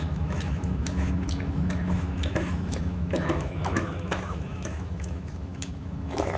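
Fingers mixing water-soaked fermented rice (panta bhat) in a steel plate, with soft wet squishing and many small clicks, along with some chewing. A faint steady low hum sits underneath.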